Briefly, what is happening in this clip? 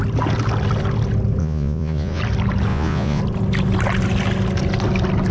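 Kayak on the water: paddle strokes with water splashing and dripping, over a steady low hum.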